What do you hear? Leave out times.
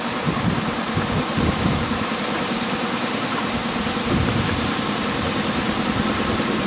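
Motor boat engine running steadily under way.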